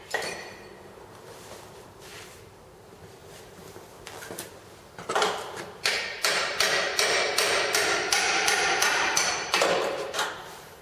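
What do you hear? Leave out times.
Irregular knocks and clanks of metal on steel as the Land Rover Defender's radiator-frame brackets are worked with hand tools.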